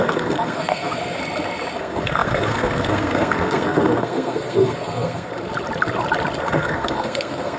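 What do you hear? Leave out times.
Underwater breathing of a scuba diver on a regulator.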